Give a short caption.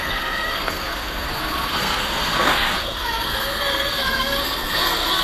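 Electric motor and gear drive of a 1/7-scale RLAARLO MK-07 4x4 RC Jeep whining, its pitch rising and falling with the throttle, over a low rumble.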